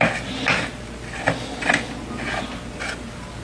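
A few faint, irregular metallic clicks as a bicycle pedal is handled and started by hand on its thread in the crank arm.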